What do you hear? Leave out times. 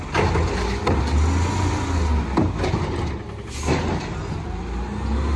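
CNG engine of a Peterbilt 320 garbage truck revving hard again and again, its pitch rising and falling with each rev. A few short, sharp hisses or clicks, such as air-brake releases, come in between.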